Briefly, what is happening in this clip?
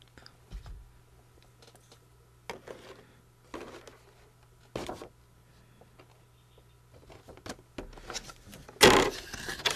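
Small plastic items and packaging being handled on a desk: a string of separate clicks and knocks.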